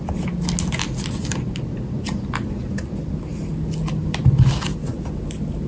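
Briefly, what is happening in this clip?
Fingernails tapping and scratching on the printed sides of Cup Noodle cups as hands grip and shift them, in scattered light clicks and rustles.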